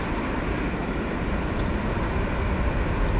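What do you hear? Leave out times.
Boeing 737-300's CFM56 jet engines heard from a distance as the airliner rolls out along the runway after touchdown.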